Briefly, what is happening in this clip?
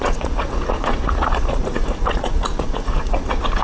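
Person slurping and chewing glass noodles stewed with pork ribs: wet mouth clicks and smacking throughout, broken by several louder slurps.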